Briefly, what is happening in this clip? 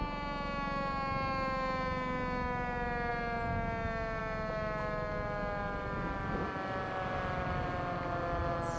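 Fire engine's mechanical siren coasting down in one long, slowly falling tone.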